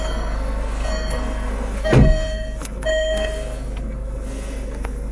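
A Land Rover Freelander's in-car warning chime beeping, four short beeps about a second apart, then it stops. A single heavy thump comes just under two seconds in.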